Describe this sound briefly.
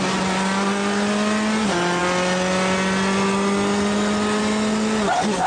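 Rally car engine at full throttle, its pitch climbing through the gears and stepping down at each quick upshift.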